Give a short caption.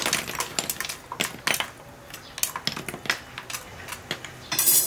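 Kitchen clatter: dishes and utensils being handled.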